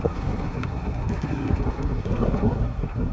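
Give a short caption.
Wind buffeting the microphone over a low, continuous rumble of distant thunder from a passing storm.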